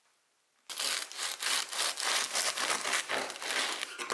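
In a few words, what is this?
bread knife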